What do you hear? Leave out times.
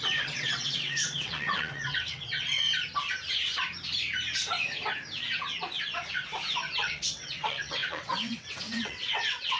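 A brood of young Aseel chicks peeping without pause: a dense stream of short, high, mostly falling peeps, with a low steady hum beneath.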